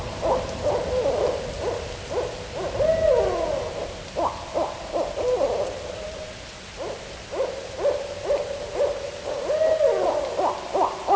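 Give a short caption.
Owls calling in rapid hooting, cackling bouts, with wavering rising and falling notes. There are two long bouts.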